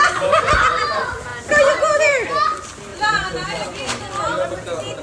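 Several children's voices calling out and shouting as they play, loudest in the first half.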